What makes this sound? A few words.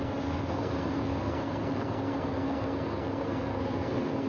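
tile digging machine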